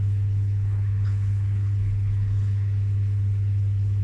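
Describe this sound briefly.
Steady low electrical hum: one deep, unchanging tone with fainter higher tones above it.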